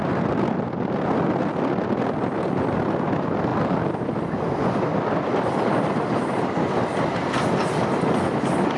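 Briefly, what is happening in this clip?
Bulleid Battle of Britain class steam locomotive 34081 '92 Squadron' and its train passing close by on the line.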